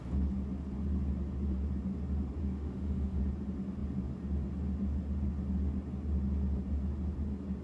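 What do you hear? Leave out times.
RV propane furnace on the bench: after its blower runs briefly.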